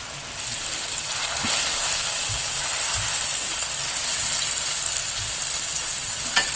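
Flour-dusted cube steaks sizzling steadily as they brown in oil in a stainless steel skillet. A few light knocks come as a wooden spatula moves them.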